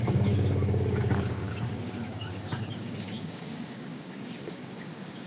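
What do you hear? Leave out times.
Evening natural ambience: insects chirping in a steady high drone over a background hiss.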